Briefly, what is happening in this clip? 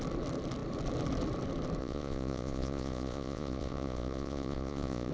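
Wind noise rushing over a bike-mounted action camera's microphone at racing speed, with road and tyre rumble and a few sharp knocks and rattles from the shaking camera.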